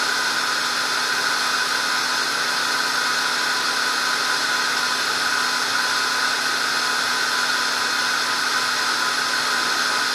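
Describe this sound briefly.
A steady, unchanging whine with hiss and a few constant tones.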